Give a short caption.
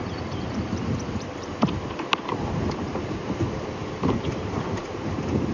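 Open safari vehicle driving along a rough dirt track: a steady rumble of engine, tyres and wind, with a few sharp knocks and rattles from the bumps.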